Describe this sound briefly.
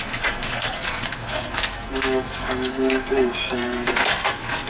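Gift packaging crinkling and rustling as a present is handled and unpacked, in irregular sharp crackles, with a few short bits of a child's and an adult's voice.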